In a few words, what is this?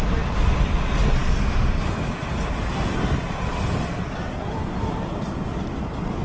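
car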